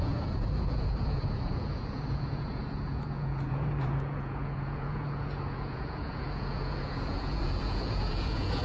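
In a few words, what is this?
tram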